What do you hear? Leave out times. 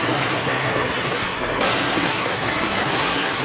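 Newspaper printing presses running: a steady, dense mechanical din.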